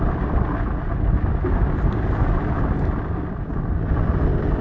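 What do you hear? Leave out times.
Steady low background rumble with a few faint clicks.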